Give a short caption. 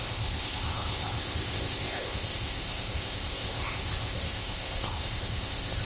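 Prusa i3 3D printer's cooling fans running with a steady whir and hiss, a thin high whine over a low hum.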